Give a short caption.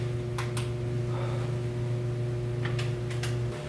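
A man's heavy breathing.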